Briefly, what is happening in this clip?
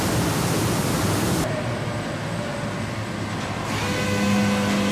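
Steady rushing air noise of a car-plant paint booth's ventilation.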